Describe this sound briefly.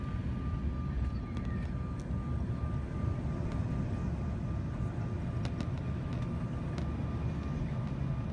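Cabin noise inside a jet airliner rolling along the runway after touchdown: a steady low rumble of wheels and engines with a thin steady whine over it, and a few light clicks.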